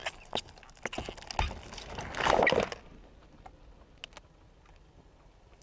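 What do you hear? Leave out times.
Plastic tubes filled with slime cracking and splitting under a car tyre.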